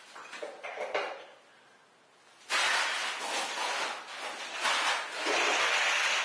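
A few light knocks, then about three seconds in a loud, continuous scraping and rubbing starts: wooden mosaic parquet panels being pushed and rubbed down by hand onto the glued floor.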